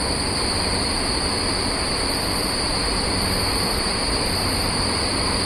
Norway, Oslo, Oslo opera house, Air Conditioning, Den Norske Opera & Ballett, Binaural